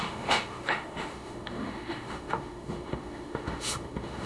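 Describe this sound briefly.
Irregular soft taps and clicks of hands pressing and patting moldable play sand on a hard tabletop, with a few sharper knocks.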